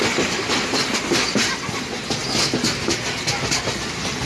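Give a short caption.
Passenger train running at speed, heard from inside a carriage at an open window: a steady rolling rumble with a dense run of irregular clicks and knocks from the wheels and the carriage.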